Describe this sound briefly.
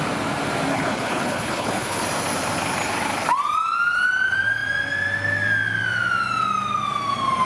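Emergency vehicle siren over road traffic.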